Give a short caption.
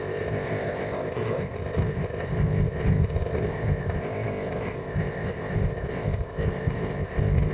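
Dirt bike engine running hard along a trail, its pitch rising and falling again and again as the throttle is worked and the bike shifts.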